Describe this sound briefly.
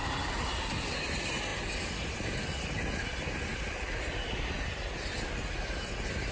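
Class 88 locomotive running past close by with a long intermodal container freight train.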